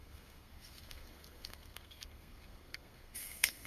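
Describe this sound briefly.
Weco 'Gold und Silber Regen' class 1 firework fountain. A few sharp clicks come first.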